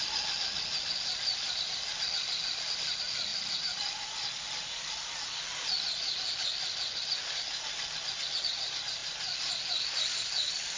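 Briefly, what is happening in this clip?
Machinery running steadily for the whole stretch, with a high whine that wavers in pitch.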